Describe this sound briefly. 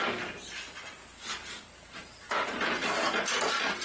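Sheet-steel hat channel sections being handled, slid and set down on a workbench: a run of scrapes and clanks.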